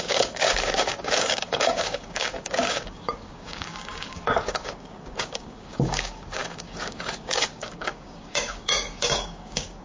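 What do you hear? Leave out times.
Utensils scraping and knocking against a glass mixing bowl and an air fryer basket as kimchi fried rice is scooped and spread: clusters of sharp clicks and taps.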